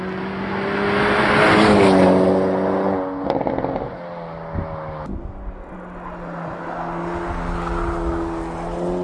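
Hyundai Elantra N's 2.0-litre turbocharged four-cylinder driving past under load, its note swelling to a peak about one and a half seconds in and then fading, with a single sharp pop about three seconds in. After a cut about five seconds in, the engine holds a steady note as the car approaches.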